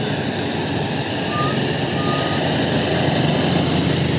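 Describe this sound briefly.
An engine running steadily.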